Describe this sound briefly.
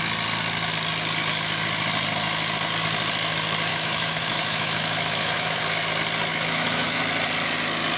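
McCormick Farmall M tractor's four-cylinder engine running at a steady pitch under load while it pulls the sled, getting gradually louder.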